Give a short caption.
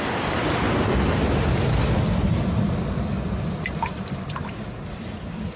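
Ocean surf washing against jetty rocks, with seawater splashing and dripping as fish are handled in a bucket.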